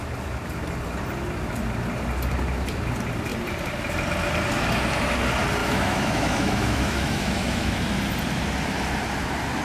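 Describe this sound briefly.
Road traffic with a heavy vehicle passing.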